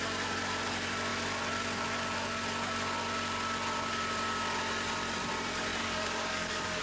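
Engine of an open-sided vehicle running steadily as it drives along, heard from on board: a constant hum with a faint steady whine over it.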